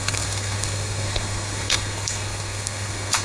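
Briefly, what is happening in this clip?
Close-miked chewing of crispy fried chicken: scattered sharp crunches and mouth clicks at irregular intervals, over a steady low electrical hum.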